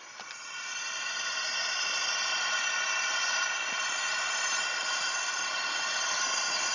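Homemade propane burner, a copper tube with drilled holes slipped over the gas nozzle, burning steadily with a rushing hiss and a whistling edge. It grows louder over the first couple of seconds, then holds steady.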